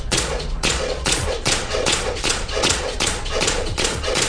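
TTI Sand Viper 2011 Hi-Capa gas blowback airsoft pistol fired in a rapid, even string of about two and a half shots a second, each a sharp crack as the slide cycles: a mag dump emptying the magazine.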